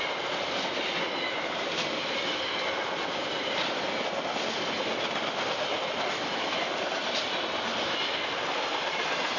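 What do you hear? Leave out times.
Loaded freight cars of an Alaska Railroad train rolling past at track speed: a loud, steady rumble of steel wheels on rail, with clicks over rail joints and a thin high wheel squeal wavering through it.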